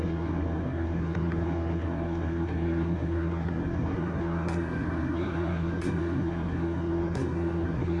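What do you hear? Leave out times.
Light aircraft engine and propeller running steadily at cruise power, heard from inside the cockpit.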